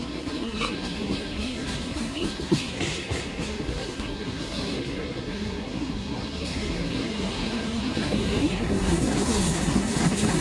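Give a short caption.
Freight train of tank cars rolling past at trackside: a steady heavy rumble of steel wheels on rail, with irregular clicks and knocks as the wheels cross rail joints.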